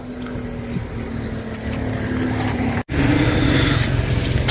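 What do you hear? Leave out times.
Clunks, knocks and clatter of tools and gear being handled and lifted out of a car's boot and cabin, over a steady low mechanical hum.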